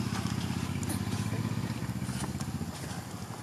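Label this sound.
engine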